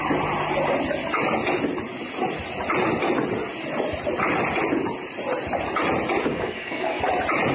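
Automatic spray-bottle capping machine running, its rotary table indexing bottles under the capping heads: a steady, noisy mechanical wash with irregular hissy spots on top.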